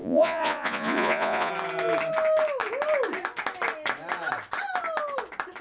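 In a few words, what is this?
applause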